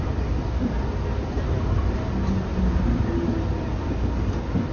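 Bombardier Innovia APM 300 people mover running on its rubber tyres along a concrete guideway, heard from inside the car as a steady low rumble.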